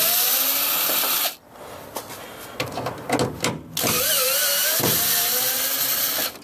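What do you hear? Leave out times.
Cordless drill backing out the screws that hold a plastic pickup bed liner.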